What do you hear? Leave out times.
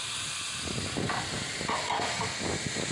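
Chopped cabbage, onion and capsicum sizzling steadily in a frying pan.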